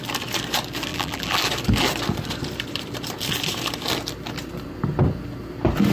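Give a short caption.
Trading-card pack wrapper crinkling and rustling as a pack is opened and the cards are handled, with a few sharper snaps and taps along the way.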